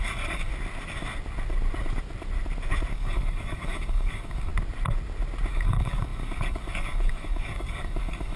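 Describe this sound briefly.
Trek Rail 9.8 electric mountain bike riding over a rough dirt trail: a steady rumble of tyres and wind with sharp knocks and rattles as the bike hits bumps.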